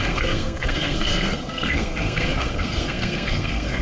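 Pieces of rock prickleback eel frying in hot oil, a steady sizzle with irregular crackles and pops.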